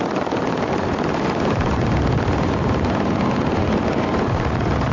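Helicopter rotor and engine noise: a steady, rapidly pulsing chop over a dense rushing din, with more low rumble coming in about two seconds in.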